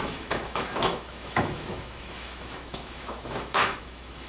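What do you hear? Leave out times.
Wood cook stove being handled at its firebox: a handful of short metal knocks and clunks as its door and parts are opened and worked.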